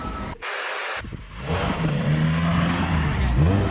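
Vauxhall Cavalier's engine running steadily as the car drives, its pitch rising slightly near the end. A short hiss comes about half a second in.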